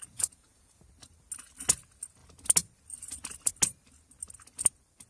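A series of sharp clicks, about seven spread unevenly with a few in small clusters, mixed with keys jangling: the ignition key is being turned and the B150 relay under the dash clicks as it switches on and off with the key positions.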